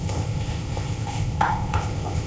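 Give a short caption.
A spatula scraping and tapping in a kadai as onion-tomato masala is stirred and mashed, over a low sizzle of frying. There are irregular scrapes throughout.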